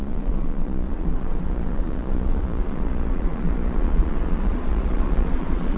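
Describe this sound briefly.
Steady low drone of a large car ferry's engines and funnel exhaust, with a few constant hum tones running through it, heard from the open deck.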